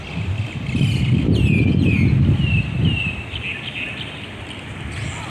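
Birds calling outdoors: a run of short, falling chirps through the middle, over a low rumble of wind or distant traffic.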